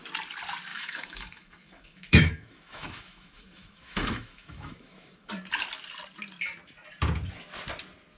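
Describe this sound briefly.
Aluminium kettles, lids and a spoon handled at a gas stove while tea is made: scattered clanks, knocks and clinks.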